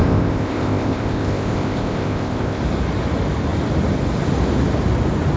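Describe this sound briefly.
Sea surf breaking and washing around rocks on a stony shore: a steady rush of waves.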